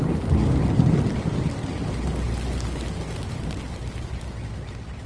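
Steady rain with a low rumble underneath, fading out gradually.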